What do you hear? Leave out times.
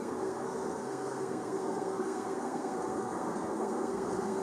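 Rondo Compas HD dough sheeter running empty: its drive turns the conveyor belts and sheeting rollers with a steady whine over a rumble.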